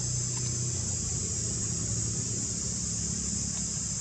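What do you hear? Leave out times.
A steady background sound: a constant low hum, like an engine running, under an unbroken high-pitched drone.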